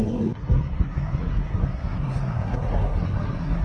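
Wind buffeting the microphone on open water, a steady low rumble. A steady motor hum cuts off about half a second in.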